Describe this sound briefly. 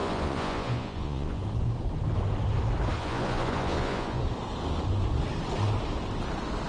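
Small waves washing up on a sandy beach.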